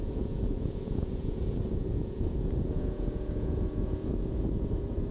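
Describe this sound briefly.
Steady wind rush over an exterior GoPro on a moving Audi R8 at freeway speed, with a faint engine drone that drifts slightly in pitch underneath.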